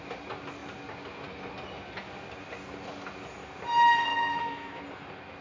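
Escalator running: a steady low hum with light scattered clicking. About four seconds in, a single loud high tone lasting about a second rings out over it.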